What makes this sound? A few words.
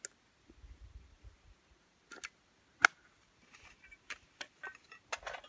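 metal tin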